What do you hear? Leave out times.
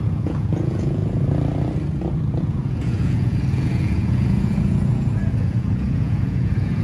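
Busy street traffic with a steady, continuous engine rumble from motorcycles, motorcycle-sidecar tricycles and cars moving slowly past, plus background voices.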